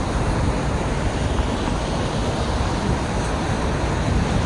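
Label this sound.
traffic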